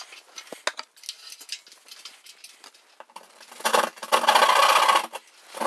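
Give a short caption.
Hand jab saw sawing a round hole through a drywall ceiling.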